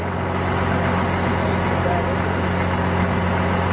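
A boat motor idling with a steady low hum, under an even hiss.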